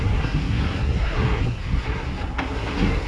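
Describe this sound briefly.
Wind buffeting the microphone of an action camera on a mountain bike riding down a dirt flow trail. Tyres rumble over the ground, with scattered clicks and knocks from the bike rattling over bumps.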